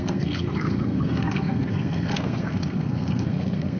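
Shallow sea water sloshing and lapping against a small boat's hull as a man wades beside it, with many small scattered splashes and ticks over a steady low rumble.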